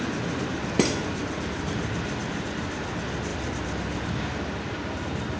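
Hand work on a tractor engine's timing chain and sprockets: one sharp metallic click about a second in, over a steady background hiss.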